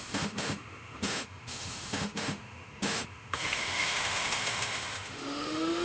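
Plastic seasoning sachet crinkling in the hand in short, irregular crackles, then a steady hiss from the soup pot boiling on a gas burner. A faint tone rising in pitch comes in near the end.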